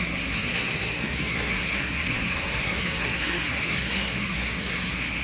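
Freight train of open wagons rolling slowly past: a steady rumble and hiss of steel wheels on rails, with no breaks or clanks standing out.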